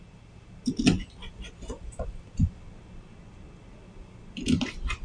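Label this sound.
phone repair tools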